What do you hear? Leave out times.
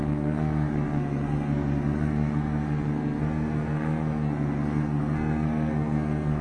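PAP Top 80 paramotor's two-stroke engine and propeller running at full power in flight.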